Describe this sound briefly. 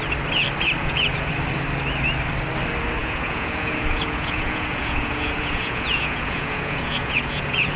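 Runs of short, high bird chirps, several quick notes at a time, come and go over a steady background hiss.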